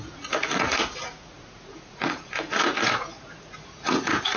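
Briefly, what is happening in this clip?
Kitchen knife chopping an onion on a plastic cutting board: short runs of quick knocks, a few cuts at a time, with pauses between the runs.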